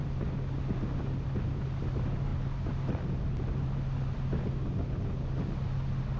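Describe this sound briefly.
Boat running across open water: a steady low engine drone under heavy wind noise on the microphone.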